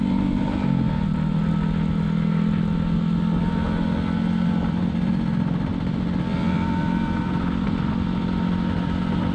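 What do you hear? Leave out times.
Yamaha F1ZR's 110cc two-stroke single-cylinder engine running under way.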